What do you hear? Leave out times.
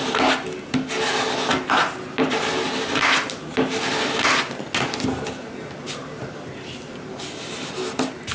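Plastic scraper drawn in short strokes over a glued paper print on a table, smoothing it down onto the paper beneath.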